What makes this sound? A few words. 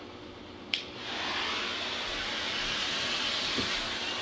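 vacuum cleaner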